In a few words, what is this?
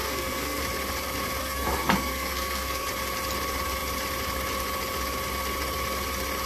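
metal lathe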